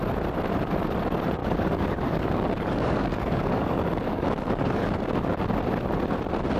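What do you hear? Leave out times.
2007 Triumph America's 865cc parallel-twin engine running steadily at cruising speed, mixed with heavy wind rush on a helmet-mounted microphone.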